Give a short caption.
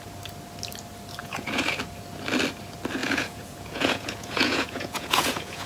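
Close, quiet crunching and chewing of sea salt Popchips, popped potato chips, in short bursts of bites.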